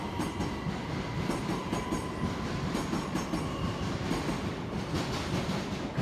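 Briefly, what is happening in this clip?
Class 387 Electrostar electric multiple unit pulling away along the platform.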